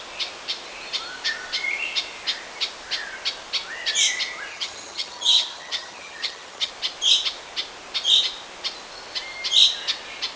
Lithuania, Utena, crossroads in the wood
windy day, some biking through local area